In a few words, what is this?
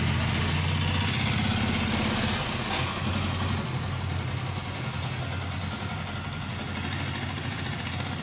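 vehicle engine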